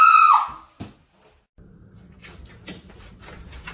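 A man's shrill scream of fright, about a second long, dropping in pitch and cutting off at the end. After a pause, faint clicks and a low hum.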